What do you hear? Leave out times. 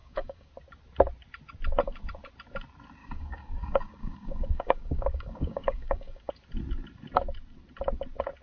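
Muffled underwater sound of river current heard through a submerged action camera: a steady low rumble with many irregular clicks and knocks.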